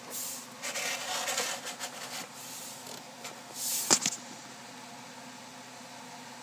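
Handling noise from a clear hard-plastic protective case being turned in the hands: rubbing and scraping for the first couple of seconds, with sharp plastic clicks near the start and about four seconds in, over a steady background hum.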